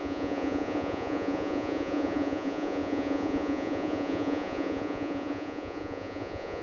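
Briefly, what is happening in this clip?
MTU-engined 060-DA diesel-electric locomotive standing at idle.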